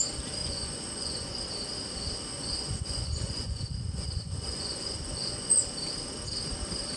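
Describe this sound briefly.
Black-capped chickadee and tufted titmouse giving alarm calls.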